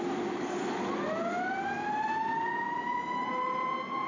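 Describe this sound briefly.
Fire truck sirens wailing. A siren's pitch falls away slowly.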